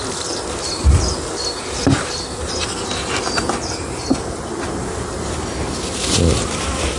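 Honeybees buzzing around an open hive. A sharp knock about one and a half seconds in, with a softer thump before it and a smaller knock later, as the plastic hive feeder tray is handled.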